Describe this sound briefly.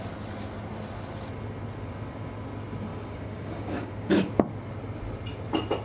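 Short bursts of clinks and knocks as hard objects and utensils are handled, in four brief clusters, over a steady low hum.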